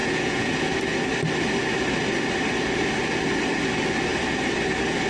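Steady background hiss with a faint hum running under it, and one sharp click about a second in.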